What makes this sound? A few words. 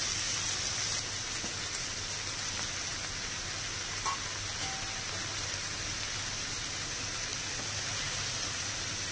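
frying pan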